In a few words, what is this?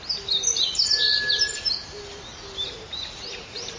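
bird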